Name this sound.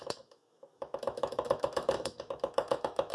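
spoon in glass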